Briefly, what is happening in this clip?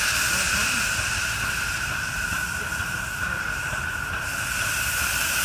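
A 7¼-inch gauge Tinkerbell-class live steam locomotive venting steam with a steady, even hiss.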